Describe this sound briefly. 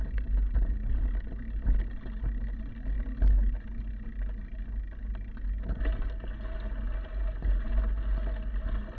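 Wind buffeting and rumble on an action camera riding along a rough dirt road, with a steady hum from the vehicle carrying it and a few short knocks from bumps.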